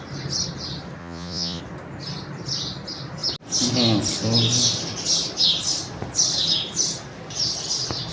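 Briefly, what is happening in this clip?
Small birds chirping over and over, many quick short calls throughout.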